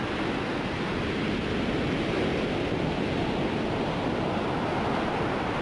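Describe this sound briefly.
Storm-driven surf at high tide, breaking and washing up the beach in a steady rush that swells and eases.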